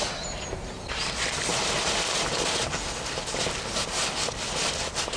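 Nylon fabric of a folded one-touch tent rustling and scraping as it is pushed and pulled into its canvas carry bag, in a series of swishes and crinkles.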